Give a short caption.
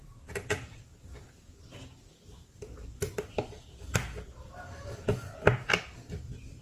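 Scattered clicks and knocks of handwork on an amplifier's aluminium heatsink: a small screwdriver and the power transistors being handled.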